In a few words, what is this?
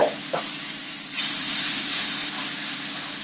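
frying bacon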